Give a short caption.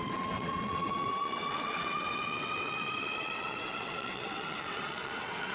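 Nuremberg U-Bahn train pulling out of the station, its electric drive whining in a tone that climbs steadily in pitch as it accelerates away.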